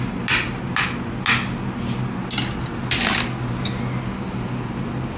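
Pointed metal utensil jabbing into a raw king fish steak to prick holes for the masala, its tip clicking sharply against the ceramic plate about twice a second, six times, before stopping about three and a half seconds in.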